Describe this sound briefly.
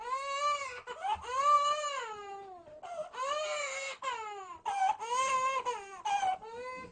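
Toddler girl crying, one cry after another, each rising and falling in pitch.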